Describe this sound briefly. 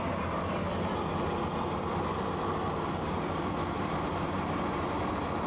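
Self-propelled forage harvester chopping maize and blowing the chopped crop into a trailer, together with tractor engines, as one steady heavy machine drone.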